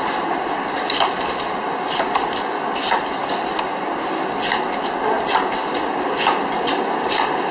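Playing cards dealt one at a time onto a table, each landing with a short, light snap, roughly two a second, over a faint steady hiss.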